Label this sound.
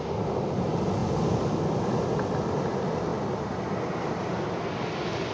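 ocean waves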